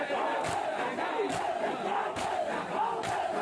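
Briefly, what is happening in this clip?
Large crowd of men chanting a mourning noha together while beating their chests in matam, the open-hand slaps on bare chests landing in a steady, even rhythm under the many voices.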